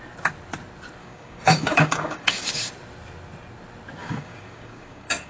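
Tea things being handled: a few light clicks, then a louder clink-and-knock of a cup or teapot being set down about one and a half seconds in, a brief hiss, and a few small taps near the end.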